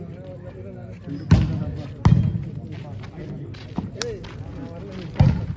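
A volleyball being struck by players' hands during a rally: sharp slaps about a second in, again under a second later (the loudest), and once more near the end. Faint spectator voices run underneath.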